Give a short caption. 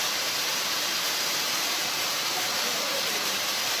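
Indoor cold-spark fountain (an electrically ignited 'cold flame' anaar firework) spraying sparks with a steady, loud hiss.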